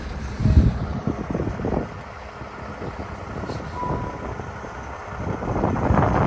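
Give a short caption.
Wind buffeting the microphone in gusts.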